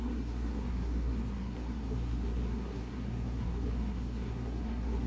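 Steady low mechanical hum with a faint held tone, unchanging throughout.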